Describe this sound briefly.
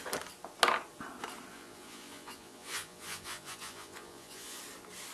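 A thick veg-tan leather knife sheath handled in the hands.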